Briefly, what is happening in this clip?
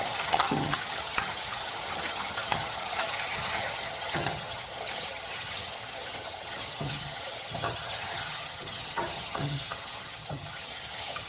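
Chunks of raw beef sizzling in hot oil in a pot, the sizzle easing slowly as the meat sears. A wooden spatula scrapes and knocks against the pot now and then as the meat is stirred.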